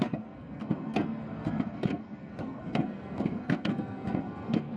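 Mallet striking the pop-up moles of a whack-a-mole arcade game: about a dozen sharp, irregular hits, two to three a second, over steady arcade background noise.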